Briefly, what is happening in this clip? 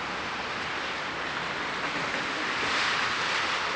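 Car tyres hissing and spraying through standing saltwater floodwater on a street.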